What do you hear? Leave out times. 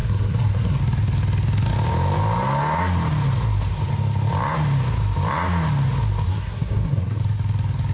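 BMW R nineT's boxer twin running through a Remus Mesh Double stainless-steel twin silencer, idling steadily. Two sets of short throttle blips, each revving up and dropping straight back to idle.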